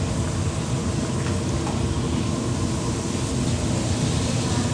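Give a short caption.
Restaurant kitchen cooking sounds: a steady sizzling hiss with a few sharp clinks.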